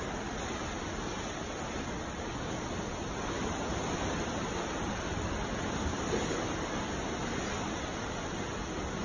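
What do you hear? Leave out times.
Ocean waves.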